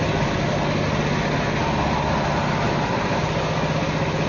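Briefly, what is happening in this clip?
An engine running steadily at idle, a low hum that keeps an even level with little change.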